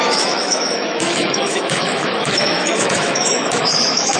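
Basketball game sounds in a gym: a ball bouncing on the court in scattered knocks, with short high squeaks, over echoing voices.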